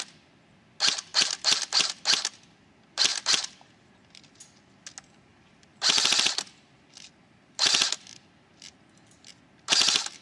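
Echo 1 G3 electric airsoft rifle firing. It fires several single semi-auto shots, then four short full-auto bursts about two seconds apart.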